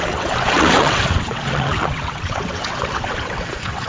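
A cow wading through shallow floodwater, its legs sloshing and splashing, loudest about a second in and then easing off.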